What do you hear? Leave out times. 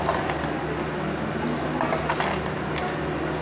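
Clinks and clatter of cafe ware and a clear plastic container being handled on the counter as a drink is topped.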